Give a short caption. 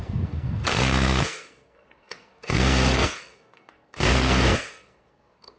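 Cordless impact wrench hammering nuts tight on a scooter's CVT drive.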